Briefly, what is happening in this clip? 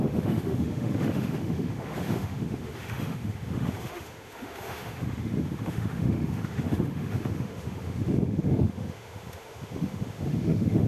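Wind buffeting the camera microphone in loud, uneven gusts beside a shallow river, with the rush of water running over stones underneath.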